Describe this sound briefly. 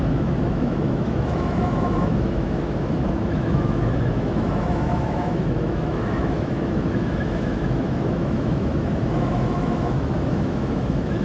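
CNC tube bending machine running through a bend cycle over a steady mechanical hum.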